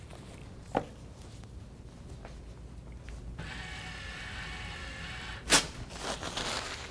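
An automatic enMotion paper towel dispenser's motor whirring for about two seconds as it feeds out a towel, then a sharp snap as the towel is torn off, followed by paper crinkling. A single knock comes about a second in.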